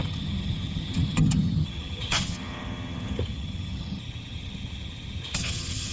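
TIG welding arc on stainless steel tubing, buzzing in short tack welds: one stops just after the start, a brief one comes about two and a half seconds in, and a louder one runs from about five and a half seconds on. A single knock comes about one and a half seconds in, over a steady high whine.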